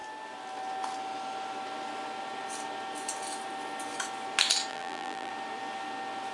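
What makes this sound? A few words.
welder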